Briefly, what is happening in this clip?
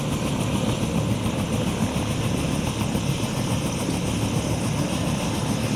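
Helicopter running close by: a loud, steady rotor chop over the turbine.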